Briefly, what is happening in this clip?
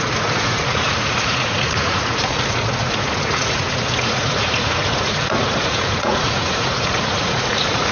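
Pork spare ribs sizzling in a frying pan in oyster sauce, soy sauce and tomato paste. A utensil knocks sharply against the pan now and then as they are stirred.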